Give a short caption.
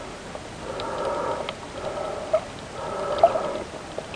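Underwater sound picked up through an action camera's housing.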